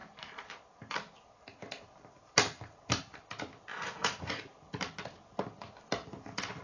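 K'nex plastic rods and connectors clicking and clattering as they are snapped together and knocked on a wooden tabletop, with one sharper snap about two and a half seconds in.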